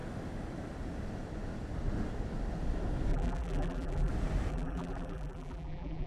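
Rough sea surf breaking and crashing against rocky cliffs: a continuous rushing wash of water, heavy in the low end, that swells louder about one and a half seconds in.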